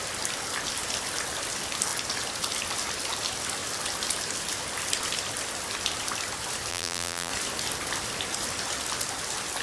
June evening rain showers, recorded in a covered section of an alley on Hamtramck's south side. I only used a Tascam DR-07 with wind screen attached to a tripod. No thunder in this one, just nice soothing rain splashing into puddles.
Hamtramck, MI, USA, 16 June 2015